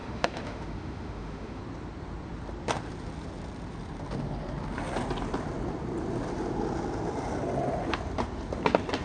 Skaters on Warschauerstr
skaters practicing tricks on the pavement outside Rewe on Warschauerstr near Revalerstr, recorded with a Tascam Dr-100 mk3, wind protection, uni mic.
Berlin, Germany, 18 July 2017